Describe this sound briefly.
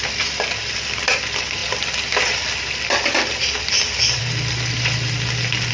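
Pork sizzling in its own fat in an aluminium stockpot as the cooking liquid runs dry.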